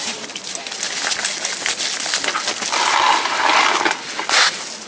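Thin plastic bag rustling and crinkling as a hand digs into it, with scattered small clicks and taps; the loudest rustling comes about three to four and a half seconds in.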